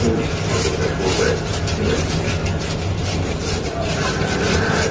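Whisk beating a thick egg, sugar and flour mixture in a metal saucepan: rapid repeated scraping and tapping strokes against the pan.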